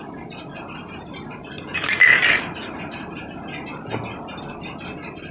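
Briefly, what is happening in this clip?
Gold bangles and a gold necklace clinking against a stainless steel bowl and each other as they are set into the water, in three bursts of clinks.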